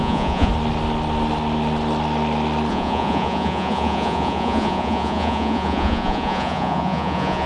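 Toro 60V Flex-Force 22-inch battery lawn mower running with its blade cutting grass into the bagger, a steady motor hum.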